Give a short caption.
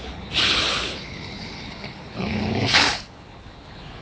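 A wolf at close range giving several low growling rumbles, broken by short sharp huffs or snorts.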